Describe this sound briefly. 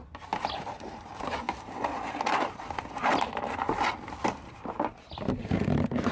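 Kraft paper envelope being handled and opened by hand: irregular paper rustling, scraping and crinkling.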